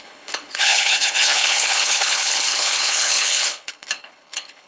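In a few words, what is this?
cordless drill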